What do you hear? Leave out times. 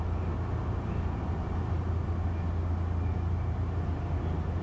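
Semboku Rapid Railway commuter train running at steady speed, heard from inside the passenger car: a steady low drone of the running gear and wheels on the rails.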